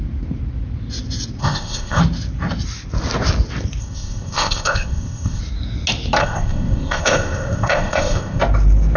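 Irregular metallic clicks and knocks of hand tools at the mounting bolt of a car's front lower control arm, as the 19 mm nut and bolt are worked loose, with rustling of handling before them; the sharpest knock comes about seven seconds in.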